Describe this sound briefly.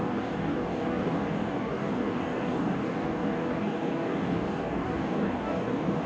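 Steady, even whir of a CO2 laser engraver at work, with its fume-extraction fan and air assist running as it finishes engraving a tumbler on a rotary.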